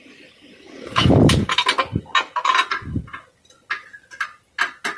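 Light metallic clicks and taps of loose bolts being handled and set back into place on an engine, with a louder rustle of handling a little over a second in.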